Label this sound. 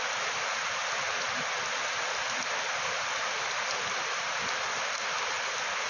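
rain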